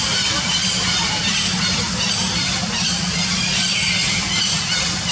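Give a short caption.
Long-tailed macaques squealing, a run of repeated high-pitched calls over a steady low hum.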